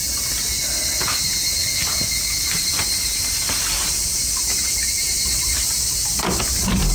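Steady high-pitched insect buzz. Near the end come a few sharp clicks and knocks as the front door of an abandoned house is tried; it is locked and does not open.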